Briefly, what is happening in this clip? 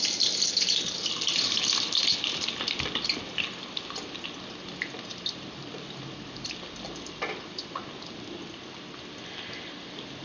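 Sliced onions sizzling in hot mustard oil in a steel pot.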